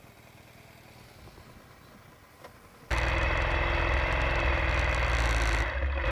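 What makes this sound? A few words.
motorcycle engine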